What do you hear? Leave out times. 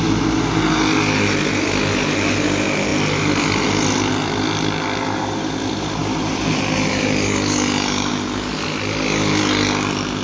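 Racing engines of the race field running hard.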